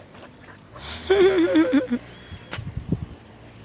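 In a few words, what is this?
animal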